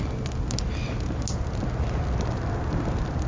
Brussel, België - raindrops
This is the sounds of raindrops falling out of a rainpipe.
België - Belgique - Belgien, European Union, 25 March 2013